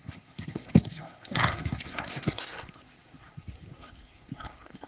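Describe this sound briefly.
Horse's hooves cantering on a sand arena, a steady run of dull thuds that grows louder and fades as the horse passes.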